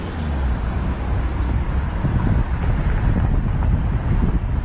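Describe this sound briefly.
Wind buffeting the microphone of a helmet-mounted action camera on a moving bicycle: a steady low rumble that keeps surging and fading.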